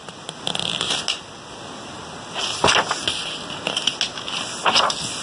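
Paper pages of a workbook being turned by hand, rustling with a few sharp snaps as pages flip over, the loudest snap a little under one and a half seconds in.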